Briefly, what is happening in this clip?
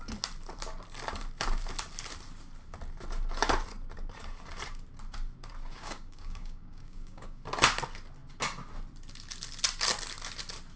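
Upper Deck hockey card blaster box being opened by hand and its packs torn open: irregular crinkling, rustling and tearing of cardboard and pack wrappers, with a few sharper crackles.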